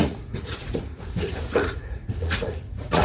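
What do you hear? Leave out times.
Footsteps climbing a stripped wooden staircase strewn with plaster rubble.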